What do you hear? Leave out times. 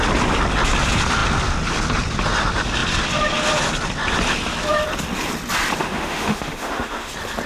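Mountain bike riding a rough trail: wind rushing over the microphone.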